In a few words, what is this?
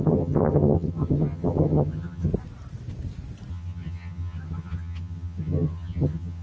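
voices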